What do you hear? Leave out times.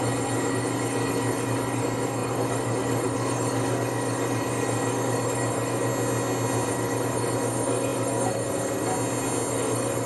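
CNC router spindle motor running with a steady high whine and hum while the gantry carries the head slowly across the work at a reduced 20% feed rate.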